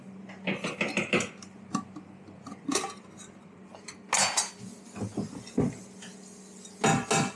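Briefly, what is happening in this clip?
Barista's work at a café counter: ceramic cups, saucers and metal tools clinking and knocking at irregular intervals, over a steady low hum.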